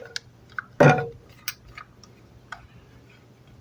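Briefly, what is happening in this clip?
Toy train engine being handled and taken apart by hand, its body and chassis parts clicking and knocking together.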